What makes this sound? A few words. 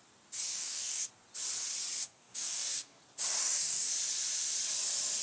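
spray gun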